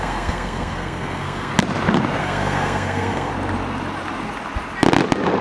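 Aerial firework shells bursting: a sharp bang about one and a half seconds in, another just after it, and a cluster of loud bangs about four and a half seconds in, with steady background noise between them.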